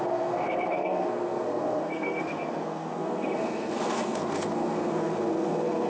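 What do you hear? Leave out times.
A steady mechanical drone with a low hum runs throughout, and short trilled bird chirps come several times over it.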